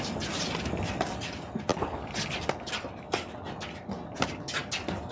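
Platform tennis rally: a quick, irregular series of sharp knocks, about two a second, as the paddles strike the ball, with footsteps on the court deck between them.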